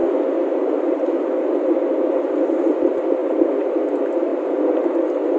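Steady rushing road and wind noise from a vehicle cruising along a paved highway, even throughout with no distinct events.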